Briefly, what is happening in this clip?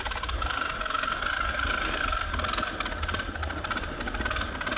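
Electric drive motor and gearbox of a 1/10-scale RC crawler whining steadily as it crawls over loose dirt and stones.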